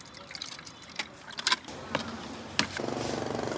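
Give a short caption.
Coconut water poured from a plastic jug into a glass of ice, with a few sharp clinks of ice against the glass.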